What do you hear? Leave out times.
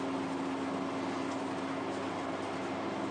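Steady mechanical background hum with one constant low tone running through it, unchanging throughout: room tone with no speech.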